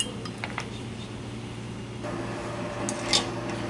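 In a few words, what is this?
kitchen knife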